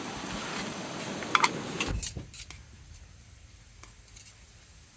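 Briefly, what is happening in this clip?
Portable gas camp stove burner rushing steadily under a covered pot of boiling ramen water.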